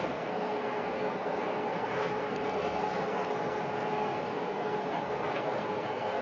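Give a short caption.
Heavy construction machinery running together: several hydraulic excavators working at once, a steady mechanical din with a constant whine held at one pitch and a few faint knocks.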